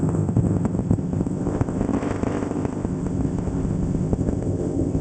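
Heavy wind buffeting the microphone of a camera on the bow of a motorboat under way, a steady, gusting rumble over the sound of the boat moving across the water.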